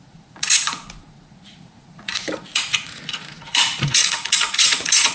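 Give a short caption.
Ratcheting wrench clicking in quick runs as bolts are tightened down.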